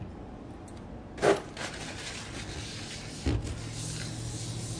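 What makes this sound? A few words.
paper towel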